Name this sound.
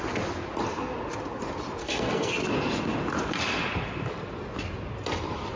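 tennis ball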